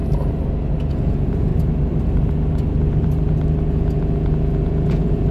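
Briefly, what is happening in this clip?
Car engine and tyre noise heard from inside the cabin while driving.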